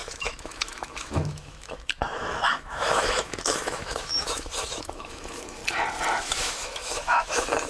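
Close-up eating sounds from braised pig's trotters: irregular wet chewing, lip smacking and sucking as the meat is bitten and the fingers are licked.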